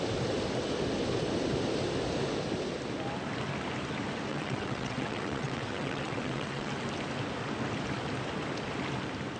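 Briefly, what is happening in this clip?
Mountain stream rushing over boulders and cobbles, a steady wash of water.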